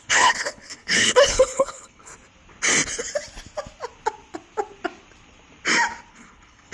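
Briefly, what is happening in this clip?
Laughter in repeated short, loud bursts with pauses between them, some of it coming through a phone's speaker on a video call.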